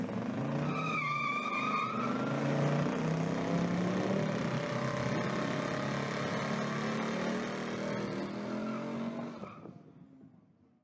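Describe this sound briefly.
Three car burnouts one after another, each cut off sharply. First a stock car's engine revs up and is held at steady high revs, the tyres spinning.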